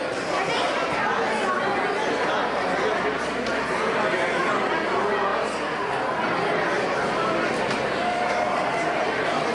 Edmonds-Woodway High School - Auditorium #2
A huge high school gymnasium filled with students and parents for a special presentation. I wish I'd started the tape several minutes earlier, but then again, this isn't a soundscape you can really sit and listen to.